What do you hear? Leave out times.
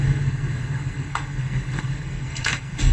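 Scattered sharp plastic clicks as the back cover of a Vivo Y12 phone is prised off its clips and handled.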